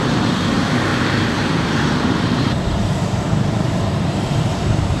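Steady, loud engine drone, its character changing abruptly about two and a half seconds in.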